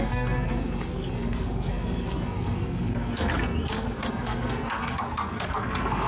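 A Volkswagen Kombi van's engine idles steadily. From about halfway through, irregular clicks, knocks and footsteps come in as the metal-handled glass door is handled.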